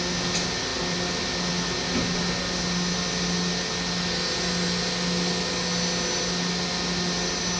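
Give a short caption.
DMG Mori NTX 1000 mill-turn CNC lathe cutting a workpiece under flood coolant. A steady hiss of coolant spray sits over a constant low spindle hum, heard through the closed machine enclosure.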